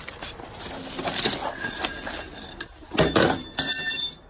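Metal hand tools clinking and clattering as they are rummaged through. There is a knock a little over three seconds in, then a loud metallic ringing clatter near the end that cuts off suddenly.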